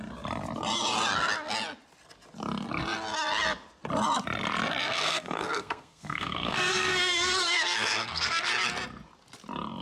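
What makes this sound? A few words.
pig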